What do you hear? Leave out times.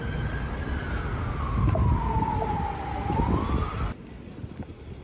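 A siren wailing in one slow rise and fall over street traffic.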